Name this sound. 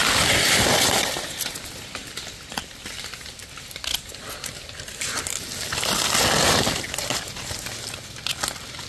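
leaf litter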